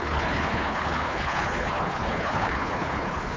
Outside reception at Purcell School
Hertfordshire, UK, 16 August